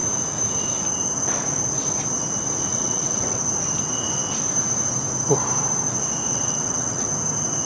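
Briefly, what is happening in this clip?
Chorus of forest insects: a steady high shrill with a pulsing, even higher tone above it, and a few faint knocks.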